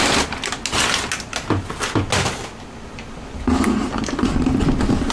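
Crumpled packing paper rustling and crinkling as hands pull it out of a cardboard box, with many sharp crackles. It is loudest in the first half, then settles into softer rustling and handling of the box.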